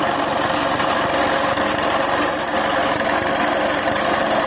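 Honda GX200-type single-cylinder four-stroke engine running steadily with its air-cleaner cover and filter off. It is a worn, smoking engine due for new piston rings.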